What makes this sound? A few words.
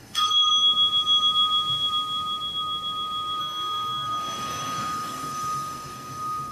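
bell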